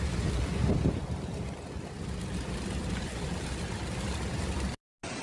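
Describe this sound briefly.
Heavy rain and road rumble heard from inside a moving car.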